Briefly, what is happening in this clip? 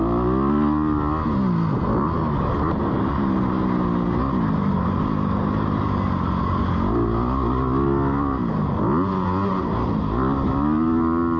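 Honda CRF250R four-stroke single-cylinder engine under way on a motocross track, revving up and down over and over, its pitch rising and falling with the throttle.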